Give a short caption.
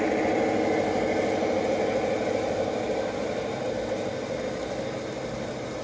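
G-scale model train with diesel locomotives pulling coal hoppers, running along outdoor track.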